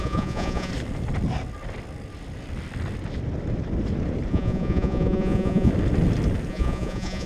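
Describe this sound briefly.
Mountain bike descending a rocky dirt trail, heard from a helmet camera: wind on the microphone and tyres and frame rumbling over the ground, swelling and easing with speed.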